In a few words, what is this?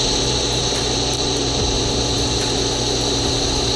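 TIG welder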